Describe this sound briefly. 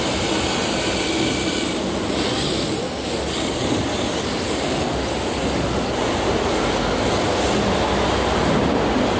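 Electric 1:10 RC drift cars sliding around an indoor track: a steady hiss of hard tyres skidding and the whine of motors over hall noise.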